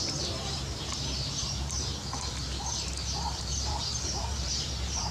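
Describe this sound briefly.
Small songbirds chirping in a dense, continuous run of short high notes.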